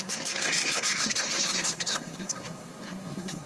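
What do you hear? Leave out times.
Screwdriver backing out the sun-visor mounting screws in a car's headliner, heard as several bursts of rapid clicking with handling knocks and rubbing in between.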